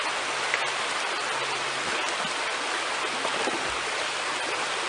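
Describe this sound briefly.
A creek rushing steadily, an even wash of water noise that does not change. A few sharp knocks stand out.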